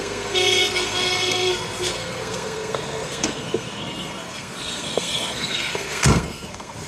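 A vehicle horn sounds for about a second over steady street traffic noise, and again more faintly later. Near the end a car door slams shut, the loudest sound.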